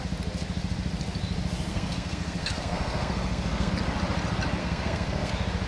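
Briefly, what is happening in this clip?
An engine running: a steady, fast low throb that starts abruptly.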